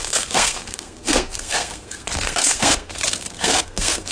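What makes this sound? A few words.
slime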